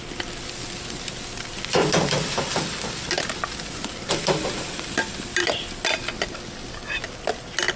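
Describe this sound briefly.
Metal tongs clicking and scraping against a bowl and the grill grate as raw meat is laid over a wood fire.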